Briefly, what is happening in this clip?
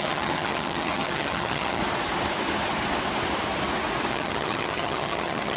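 Mountain river rushing steadily over rock slabs and boulders in small cascades into pools, growing slightly quieter over the stretch.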